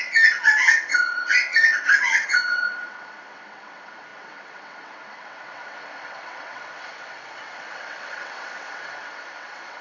Butcher Bird In Suburbia
bird, field-recording, Australia